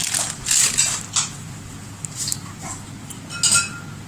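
Jewellery and its plastic packaging being handled: a few short crinkles of a plastic packet and light clinks of metal bangles, the last clink near the end ringing briefly.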